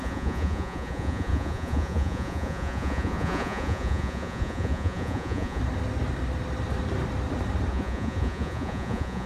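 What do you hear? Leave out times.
Running sound inside a JR East E531 series electric commuter train at speed.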